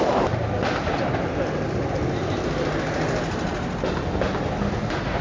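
Cars driving slowly past at low speed, their engines running with a steady low rumble, after a short loud rush of noise at the very start.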